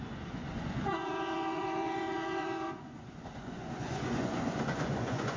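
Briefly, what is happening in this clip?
WDM-3A ALCO diesel-electric locomotive sounding its multi-tone horn.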